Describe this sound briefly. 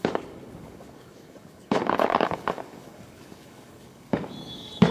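Aerial firework shells bursting in a series of sharp bangs.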